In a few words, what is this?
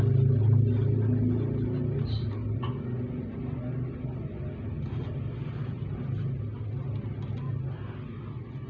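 rumble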